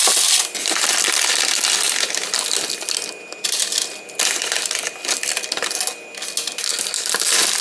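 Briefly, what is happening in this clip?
Plastic bags of frozen chicken fries and curly fries crinkling as they are handled, with parchment paper rustling as it lines an air fryer basket. The crinkling comes in short irregular bursts.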